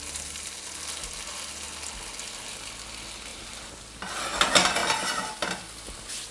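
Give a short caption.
Boiled potato gnocchi frying in hot olive oil in a nonstick pan, with a steady sizzle.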